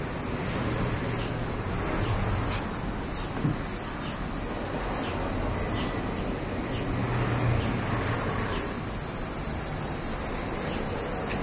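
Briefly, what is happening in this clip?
Steady, high-pitched chorus of insects, such as cicadas or crickets, running unbroken.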